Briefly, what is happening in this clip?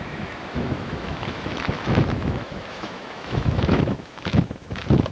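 Wind buffeting the camcorder microphone in irregular, rumbling gusts.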